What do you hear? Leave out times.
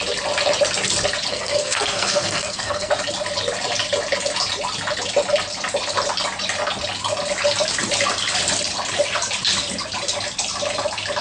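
Kitchen tap running into a stainless steel sink, with irregular splashing and dripping as hands work water through a wet cat's fur.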